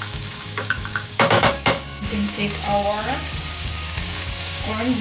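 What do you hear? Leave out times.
Sliced onions and canned corned beef sizzling in hot oil in a frying pan, stirred and scraped with a wooden spatula.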